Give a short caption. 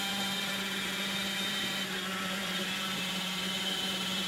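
Motor vehicle engines at motorway speed, heard from inside a car: a steady low drone under an engine note.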